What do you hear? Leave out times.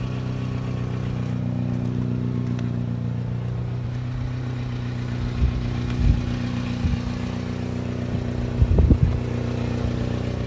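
1992 Subaru Sambar KS4 kei truck's small 660 cc four-cylinder engine idling steadily.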